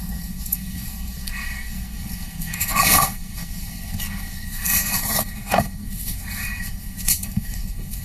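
Wooden rolling pin rolling a puran poli thin on a floured wooden board: two soft scraping swishes, then two sharp knocks about a second and a half apart.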